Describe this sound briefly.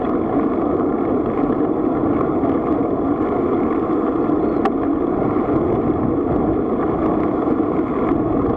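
Steady rushing noise of a bicycle rolling along a gravel path, picked up by a camera mounted on the bike: tyre rumble mixed with wind on the microphone, with a few faint ticks.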